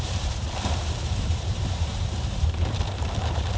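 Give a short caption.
Heavy rain on a car's roof and windshield over the steady low rumble of the car driving on a flooded road, heard from inside the cabin.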